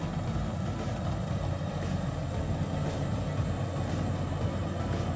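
Bimo Extreme combine harvester running steadily while it cuts and threshes rice, a loud continuous engine and machinery drone.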